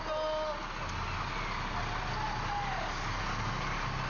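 Fire engine's engine running close by, a low steady rumble coming up about a second in, under loud street noise with scattered distant voices.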